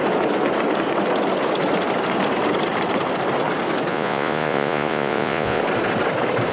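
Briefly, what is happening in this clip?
Small ride-on live-steam locomotive hauling a train of riders past, with a steady, noisy running sound of exhaust and wheels on the rails.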